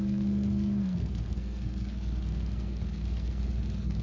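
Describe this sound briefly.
Vehicle engine and tyre noise on a wet road heard inside the cab while driving and towing a pop-up camper.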